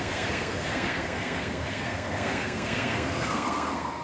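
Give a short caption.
ICE high-speed trains and other fast trains passing through a station one after another: a loud rush of wheels on rail and rushing air.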